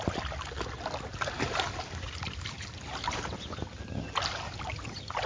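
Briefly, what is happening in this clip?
Irregular water sloshing and splashing, with scattered small knocks.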